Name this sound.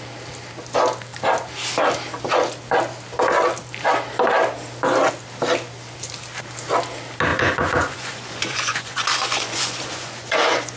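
spatula stirring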